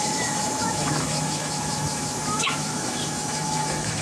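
Steady, finely pulsing high-pitched drone of cicadas singing in the trees, over a faint steady hum. One brief high chirp cuts through a little past halfway.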